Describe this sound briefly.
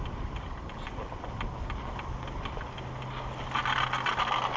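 Skis running on the packed snow track of a 1967 Städeli (WSO) platter surface lift, with scattered light clicks.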